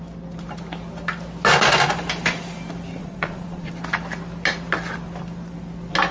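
A wooden spoon stirring thick ground-pork tomato sauce in a stainless steel pan, with scattered knocks and scrapes against the pan, loudest about one and a half seconds in, over a low steady hum.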